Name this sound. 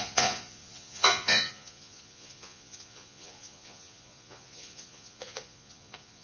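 cookware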